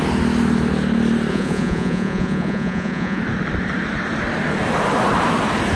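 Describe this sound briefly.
Road traffic.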